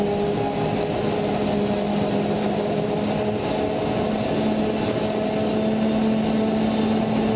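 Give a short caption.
Self-propelled forage harvester running steadily under load while chopping standing maize. It gives a loud, even machine hum with a few held tones.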